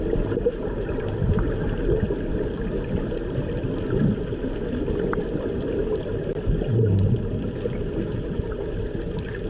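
Underwater ambience heard through a submerged camera housing: a steady low rushing and gurgling of water, with scattered faint clicks.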